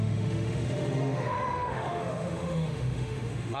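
A motor vehicle passing close by: a loud engine rumble, with a whine that falls in pitch as it goes past about two seconds in.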